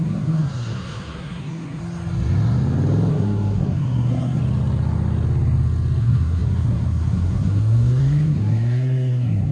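Pickup truck engine revving, its pitch rising and falling back three times as the truck drives in the snow. The fainter, steady whine of a small quadcopter drone's propellers hovers overhead.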